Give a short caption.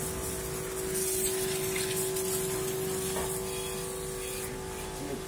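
Small bike- and car-washing spray pump running with a steady hum, its high-pressure jet hissing as it sprays water onto a motorcycle's engine and bodywork.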